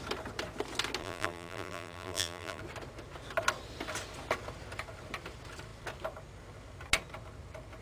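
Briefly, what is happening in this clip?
Irregular clicks and knocks as an LGA775 CPU cooler's plastic push-pins are pressed into the motherboard and fiddled with inside a steel PC case, corner by corner.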